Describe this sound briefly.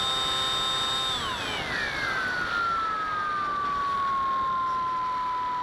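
Electric motor and propeller of a Bixler 3 model plane, heard from on board.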